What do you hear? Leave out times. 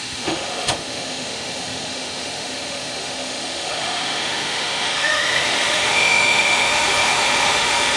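Mazak SQT-100MY CNC turn-mill lathe running over a steady hum.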